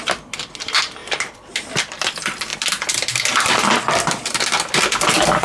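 Thin plastic packaging crackling and crinkling as a sealed tray of sliced cheese is cut open with a knife and its lid film peeled back: a dense, irregular run of small clicks and rustles.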